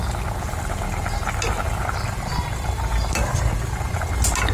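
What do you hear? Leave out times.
Steel ladle stirring a bubbling chicken and potato curry in a wok, with a simmering hiss and several sharp clinks of the ladle against the pan.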